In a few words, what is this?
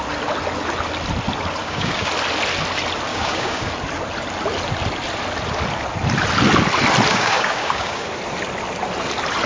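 water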